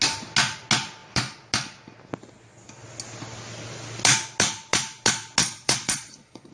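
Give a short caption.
Socket tool working the nut on the shaft of a twin-tub washing machine's spin motor.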